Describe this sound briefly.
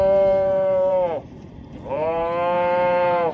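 Calf bawling.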